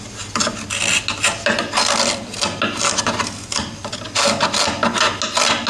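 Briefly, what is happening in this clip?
A narrow-tipped Japanese kuri kogatana carving knife paring the handle of a wooden kuksa cup: a quick, irregular run of short dry scraping cuts.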